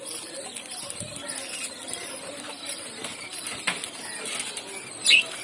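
Budgerigars feeding on a bunch of fresh coriander: soft rustling and pecking, a tap just before four seconds, then one short, loud chirp about five seconds in.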